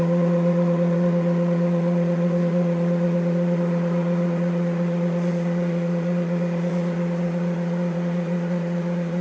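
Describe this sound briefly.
Tibetan singing bowl ringing on and slowly dying away: a low steady hum with a few higher overtones.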